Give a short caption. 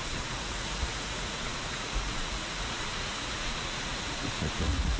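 Steady rush of water pouring down a waterfall.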